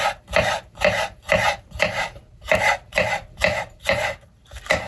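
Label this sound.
knife chopping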